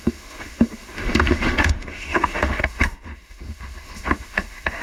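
Handling noise of an action camera carried by a walking hiker: irregular knocks and rubbing over a low rumble.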